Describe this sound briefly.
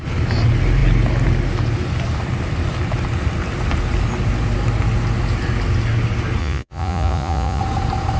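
Pickup truck engines running at low speed, a steady low rumble, broken by two brief gaps.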